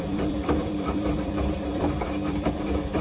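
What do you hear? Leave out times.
Samsung front-loading washing machine's drum turning during a wash cycle.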